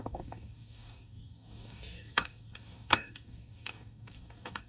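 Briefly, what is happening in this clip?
Small metallic clicks and clinks from handling an angle grinder: the grinding disc is unscrewed and a twisted-wire cup brush is threaded onto the arbor and spun on by hand.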